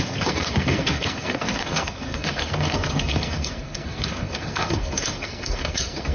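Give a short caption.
Japanese quail moving about on newspaper: light, irregular tapping and paper rustling.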